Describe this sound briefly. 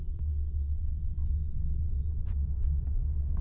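Steady low road rumble of a moving car.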